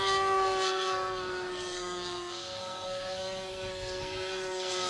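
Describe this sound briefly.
Siglinde FunFlyer RC model airplane's combustion engine and propeller running in flight, the pitch rising and falling as it manoeuvres.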